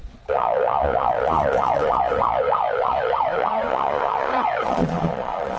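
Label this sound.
siren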